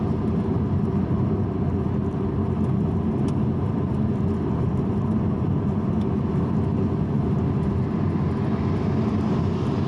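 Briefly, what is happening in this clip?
Steady road noise inside a car driving on a wet motorway: an even low rumble of tyres and engine.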